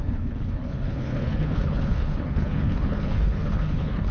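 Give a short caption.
Steady road and engine rumble heard inside a moving van's cab.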